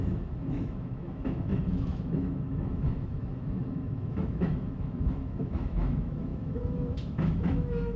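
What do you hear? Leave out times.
Electric commuter train of the Keio Zoo Line running, heard from inside the rear cab: a steady low rumble with repeated clicks of the wheels over the rail joints.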